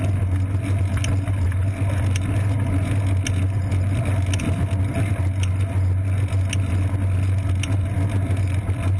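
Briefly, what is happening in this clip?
Loud, steady low rumble of wind and road vibration on a bicycle seat-post-mounted GoPro Hero 2 action camera while riding through city traffic, with a few brief clicks from bumps.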